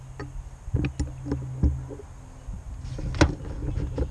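Scattered clicks and knocks from a nut driver and hands working the upper radiator hose and its clamp off a tractor radiator's metal neck, the sharpest knock about three and a half seconds in. A low wind rumble runs under it on the microphone.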